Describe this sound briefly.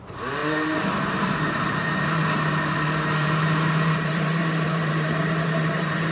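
Countertop blender blending a milk-and-berry smoothie. A few knocks first.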